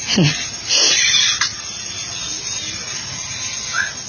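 A short falling vocal sound about half a second in, sliding quickly from high to low, then a brief breathy burst about a second in, like a gasp or a sniff.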